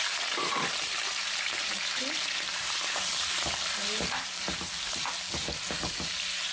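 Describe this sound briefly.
Sliced onions and green peppers sizzling in hot oil in a frying pan.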